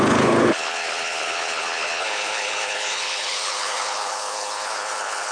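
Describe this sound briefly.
Riding lawn tractor engine running close up as the tractor is driven.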